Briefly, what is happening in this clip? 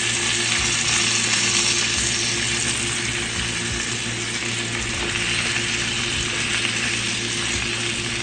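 Flour-dredged chicken breasts frying in vegetable oil in a cast-iron skillet.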